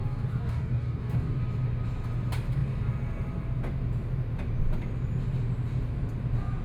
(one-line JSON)
{"title": "Dizheng Rd., Xihu Township - Walking on the street", "date": "2014-01-05 19:45:00", "description": "Walking on the street, In convenience stores, Traffic Sound, Zoom H4n+ Soundman OKM II", "latitude": "23.96", "longitude": "120.48", "altitude": "20", "timezone": "Asia/Taipei"}